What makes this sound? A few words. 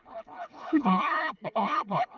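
goose call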